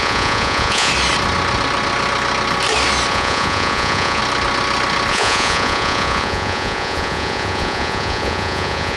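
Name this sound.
tractor engine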